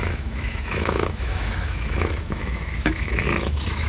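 A cat purring steadily and faintly while being petted, with a few soft rustles of the hand on fur.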